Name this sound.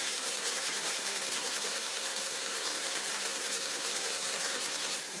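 sewing machine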